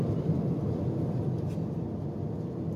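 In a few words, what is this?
airplane cabin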